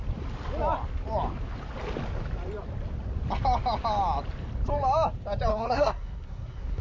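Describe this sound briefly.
Wind buffeting the microphone on an open boat deck at sea, over the rush of waves against the hull.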